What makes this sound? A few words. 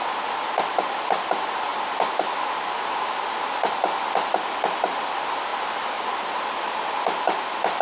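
computer clicks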